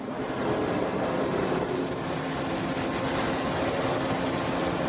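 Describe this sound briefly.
SNK RB-4VS double-column machining center running: a steady mechanical din with a constant hum under an even hiss.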